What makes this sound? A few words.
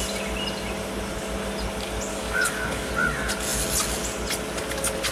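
bird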